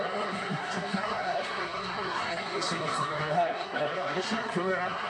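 Steady arena crowd noise during live college basketball play, with the basketball dribbling on the hardwood court and scattered voices. A few short sharp sounds come past the middle and near the end.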